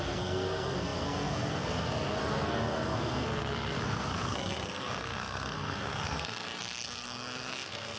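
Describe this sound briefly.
Several racing motorcycles lapping a circuit, their engines revving up and down in overlapping passes, the pitch rising and falling as they go through the curves.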